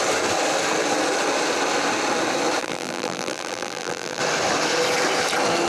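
Hand-held immersion blender running steadily in a pot of tomato sauce, its blade chopping the tomato chunks into a purée. A short knock comes about five and a half seconds in. The chopping noise is a sign that pieces are still left; once it stops changing, everything is small.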